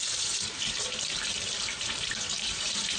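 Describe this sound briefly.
Kitchen faucet running steadily into a stainless steel sink, the stream splashing over a fish jaw bone and hands, with small irregular scratchy ticks from a brush scrubbing the bone under the water.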